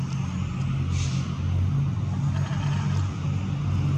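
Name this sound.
vehicle engine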